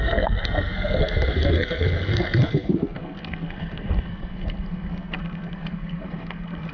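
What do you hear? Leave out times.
Underwater sound.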